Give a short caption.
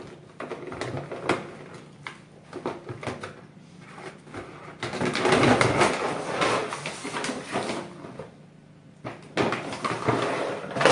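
Plastic bag of dry cat food rustling and crinkling in repeated bursts as a Siamese cat claws at it and pulls it down.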